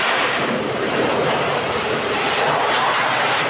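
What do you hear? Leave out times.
Hose-type pet blow dryer blowing air through its nozzle, a steady rushing noise that swells and eases a little as the nozzle is moved over the dog's coat.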